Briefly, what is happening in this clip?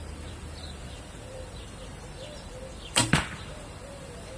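A shot from a 73-lb takedown recurve bow with molded limbs and a G10 riser.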